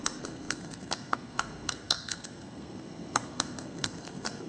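Sunflower seeds being cracked open between the teeth: a quick, irregular run of sharp cracks, a few a second.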